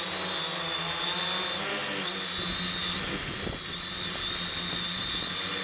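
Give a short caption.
Multirotor drone's brushless motors and propellers buzzing close to an onboard camera, the pitch wavering up and down as the throttle changes while the craft climbs. A steady thin high whine sits above the motor sound.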